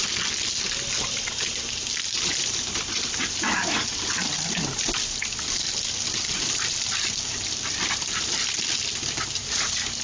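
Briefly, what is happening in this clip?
Garden hose spraying water with continual splashing as a wire fox terrier puppy plays in the stream.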